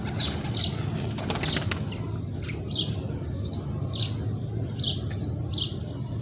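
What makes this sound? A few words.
bird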